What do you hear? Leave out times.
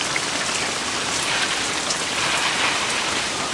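Rain falling steadily.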